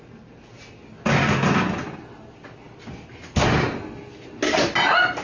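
Kitchen oven door and rack being handled: a sudden thump about a second in, a sharp knock a couple of seconds later, then a run of clatter near the end.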